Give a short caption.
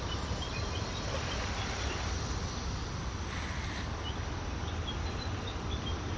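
Small waves lapping gently on a sandy shore, over a steady low rumble, with faint scattered high chirps throughout.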